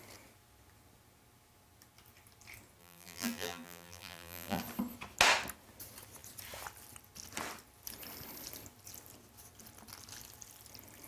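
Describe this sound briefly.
Close-miked eating of jajangmyeon.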